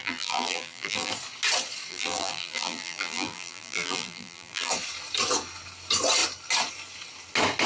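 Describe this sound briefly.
Metal spatula stirring okra curry in a black kadai, scraping and knocking against the pan in a run of irregular strokes.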